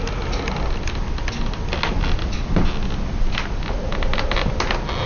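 Irregular light clicks and taps, a few every second, over a steady low hum.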